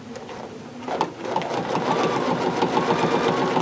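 Bernina sewing machine free-motion quilting under its BSR stitch regulator: a click about a second in, then the needle running in a fast, even rhythm that grows louder as the quilt is moved in a circle. Under the regulator the stitch speed follows how fast the fabric is moved.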